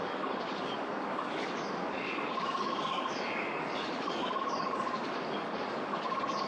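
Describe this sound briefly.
Birds calling.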